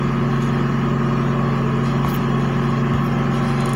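A steady low-pitched mechanical hum with no change.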